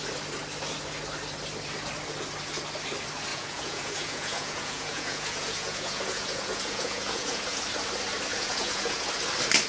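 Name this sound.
running water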